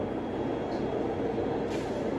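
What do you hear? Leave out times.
Steady rushing noise of a commercial kitchen exhaust hood fan running, with a few sharp clicks from handling at the counter.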